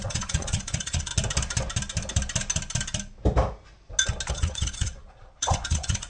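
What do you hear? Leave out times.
Wire balloon whisk beating milk and an egg together in a glass measuring jug: fast, even strokes.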